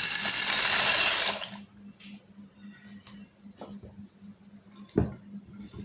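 Dry penne pasta poured from a steel bowl into a pot of water, a loud rattling rush lasting nearly two seconds. Then a silicone spatula stirs the pasta, with a few light knocks against the pot, the sharpest about four and a half seconds in, over a steady low hum.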